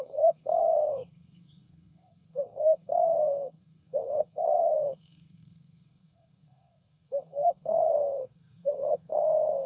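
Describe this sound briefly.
Spotted dove cooing.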